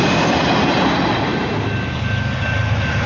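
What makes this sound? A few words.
freight train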